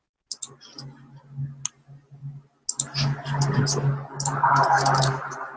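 Irregular clicks of a computer keyboard and mouse as a web link is copied and pasted into a chat, over a faint steady low hum.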